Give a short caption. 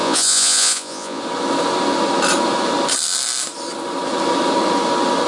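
MIG welder (YesWelder MIG-205DS) striking three short spot welds on thin sheet steel.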